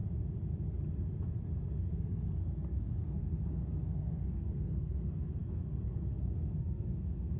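Steady low rumble of a Boeing 787-10's Rolls-Royce Trent 1000 engines and the airflow, heard inside the cabin just behind the wing during low-altitude flight. It stays even throughout, with no change in pitch or level.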